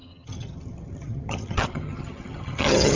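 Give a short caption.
Bicycle tyres rolling and rattling over concrete, with scattered clicks and clatter from the bike.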